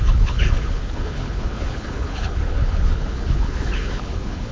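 A few faint calls from fowl, the clearest a short call just before the end, over a steady low outdoor rumble.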